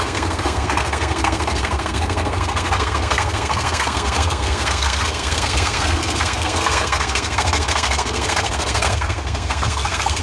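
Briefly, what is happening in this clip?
Loud steady rumble of the Big Thunder Mountain Railroad mine-train roller coaster running along its track, with rapid clacking from the wheels and lift-hill chain throughout.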